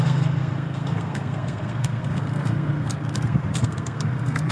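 A steady low mechanical hum, with scattered sharp clicks over the last three seconds.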